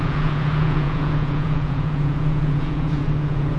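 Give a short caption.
Steady low mechanical hum at one fixed pitch, over a bed of noise.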